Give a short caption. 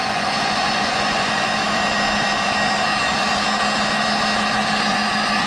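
Electric heat gun running steadily, its fan blowing hot air onto waterproof heat-shrink butt connectors to shrink them onto the wires. Heard as a continuous rush of air over a constant low motor hum.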